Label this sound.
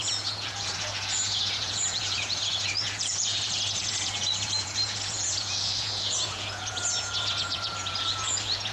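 birds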